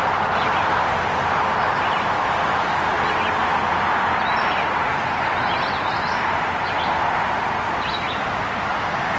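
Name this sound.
vehicle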